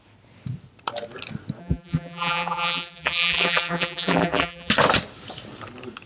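Pages of a large hardcover picture book being turned and the book handled: paper rustling and swishing with a few sharp taps, loudest about four seconds in.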